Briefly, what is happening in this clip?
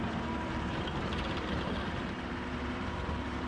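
John Deere 325G compact track loader's diesel engine idling steadily.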